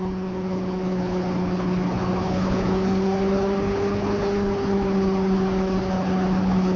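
Claas Jaguar 870 forage harvester running steadily while chopping miscanthus and blowing it out of the spout into a trailer: a steady mechanical hum over a rushing hiss.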